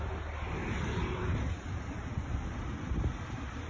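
Wind buffeting the phone's microphone, with a low irregular rumble.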